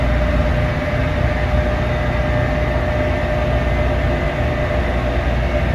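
Steady room hum: a low rumble and even air hiss of building ventilation, with a faint steady tone through it.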